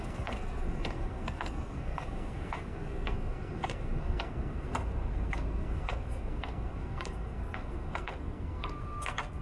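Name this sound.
footsteps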